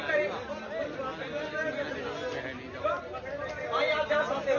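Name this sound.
crowd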